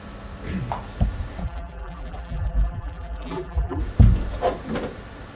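A few dull, low thumps and knocks, the loudest a sharp one about three and a half seconds in, over a steady hiss, with brief faint vocal sounds between them.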